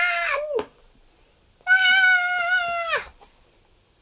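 A child's voice imitating a cat: two drawn-out, high meows, the second longer, each ending with a drop in pitch.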